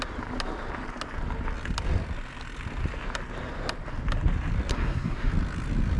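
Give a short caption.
A mountain bike ridden along dirt singletrack, heard from the handlebars: a low rumble of tyres and frame with scattered clicks and knocks.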